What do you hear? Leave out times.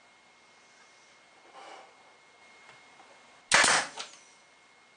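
Pneumatic nailer firing nails through a thin luan drawer bottom into the drawer's sides.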